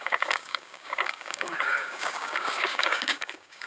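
Irregular crunching, crackling and clicking of dry leaves and brush underfoot while moving with the crossbow, with a few sharper clicks about two and a half seconds in.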